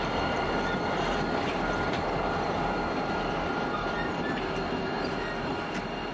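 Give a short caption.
Diesel-electric freight train moving slowly out of a siding: a steady rumble of locomotive engines and rolling stock.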